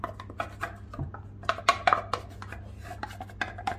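Wooden spoon scraping tuna out of a metal tin can into a glass bowl: a run of irregular scrapes and light knocks of wood on metal.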